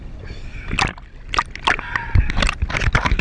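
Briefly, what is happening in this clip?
Sea water splashing and sloshing around an action camera at the surface.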